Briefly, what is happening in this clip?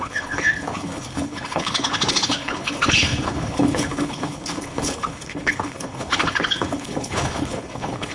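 Budgerigars pecking and scuffling at seed and chopped greens, a patter of small irregular clicks with occasional short chirps.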